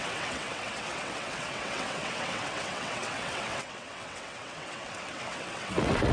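Heavy rain falling steadily, a little softer from about three and a half seconds in, then a deep rumble of thunder swelling in near the end.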